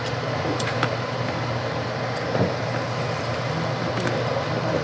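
Steady hum and hiss of a working kitchen, with a few light clicks of a fork against a frying pan as tortillas are turned.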